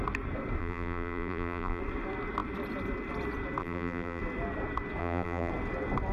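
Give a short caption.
Bicycle ride heard through a bike-mounted action camera: steady wind and road noise with a constant high-pitched tone and scattered light rattles.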